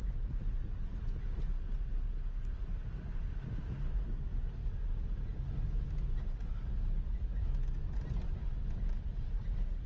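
Steady low rumble of road and engine noise from a moving car, heard from inside the cabin.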